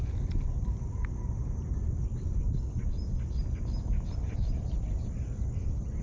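Outdoor ambience: a steady low rumble, with faint short bird chirps in the middle.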